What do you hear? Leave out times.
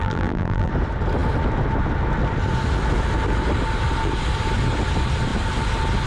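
Wind rushing over a bike-mounted camera's microphone as a road bike rides at racing speed of about 26 to 29 mph.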